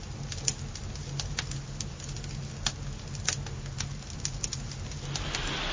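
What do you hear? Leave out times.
Wood campfire crackling, with frequent sharp pops from the burning sticks over a low steady roar of the flames.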